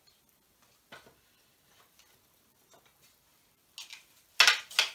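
Spoons being handled at a plastic mixing bowl. There are a few faint clicks, then near the end a quick run of loud clicks and knocks as a metal spoon starts knocking against the bowl.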